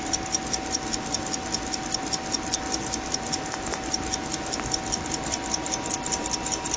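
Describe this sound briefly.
Running Waltham pocket watches ticking: the rapid, even beat of their balance-wheel escapements.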